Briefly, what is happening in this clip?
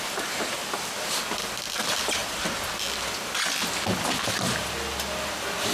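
A toddler's shoes and hands knocking on wood while climbing over a sliding-door sill onto a wooden floor: a few light taps.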